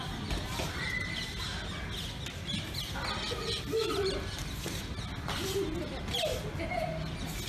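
Assorted birds calling: short high chirps scattered throughout and a few lower, bending calls, over a steady low rumble.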